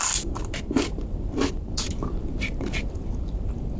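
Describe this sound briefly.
Close-up eating sounds: a person biting and chewing crisp food, with sharp crunches coming irregularly.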